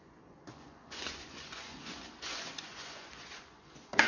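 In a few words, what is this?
packaging rustle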